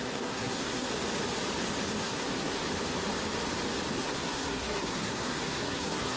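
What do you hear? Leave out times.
Buderim Falls waterfall: water pouring down and splashing in a steady, even rush that does not change.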